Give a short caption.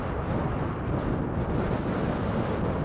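Wind buffeting the microphone of a camera mounted on a moving recumbent bicycle: a loud, steady rumbling rush with no separate events.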